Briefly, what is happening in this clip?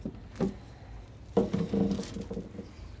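Hands rummaging through loose compost in a plastic wheelbarrow, with new potatoes dropped into a plastic crate: scattered rustles and soft knocks.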